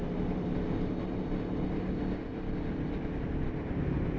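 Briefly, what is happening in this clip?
Aprilia Tuono V4's V4 engine through an SC Project SC1-R slip-on exhaust, running at fairly steady revs with only gentle rises and falls in pitch as the motorcycle cruises. Heavy wind rumble buffets the microphone throughout.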